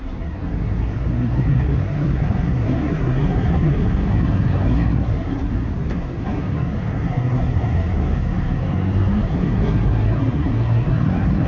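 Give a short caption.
Hino Blue Ribbon City Hybrid bus under way, its diesel engine and drivetrain running with a heavy low rumble.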